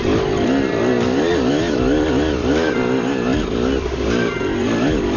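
Dirt bike engine heard on board, revving up and down under throttle on a rough uphill trail, its pitch rising and falling about once a second.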